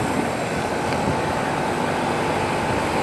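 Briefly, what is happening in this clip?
Outdoor condenser fan and compressor of a 2017 Rheem 90,000 BTU central air conditioning condensing unit running with a steady rush of air.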